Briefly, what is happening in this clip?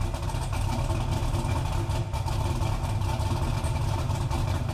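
1969 Camaro's LS3 V8 starting and running, with loud exhaust.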